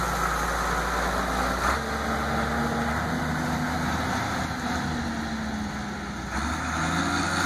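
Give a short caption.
New Holland 12D wheel loader's diesel engine running while the machine works, its engine speed rising and falling several times.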